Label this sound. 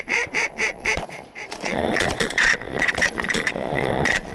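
shotgun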